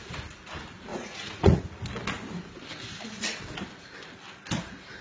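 Scuffling with several sudden knocks and thumps, the loudest about one and a half seconds in, as a large dog is lifted and struggles against being carried to the bath.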